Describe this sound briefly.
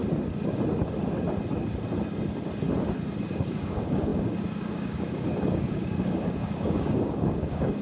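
Motorcycle riding along a road heard from the rider's seat: the engine running steadily under a loud, even rush of wind on the microphone.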